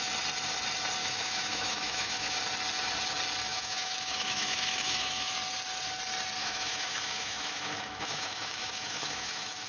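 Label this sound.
welding arc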